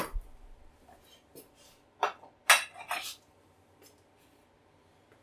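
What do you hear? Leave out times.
Irregular sharp metallic clanks and clicks from working a manual motorcycle tire changer: the steel duckhead attachment and mount bar knocking against each other and the wheel.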